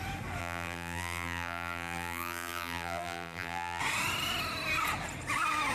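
Racing quadcopter's four brushless 2205 2300KV motors driving 5-inch four-blade props, a whine that rises and falls in pitch as the throttle changes. The loudest surge comes about two and a half seconds in, with shorter surges near the end.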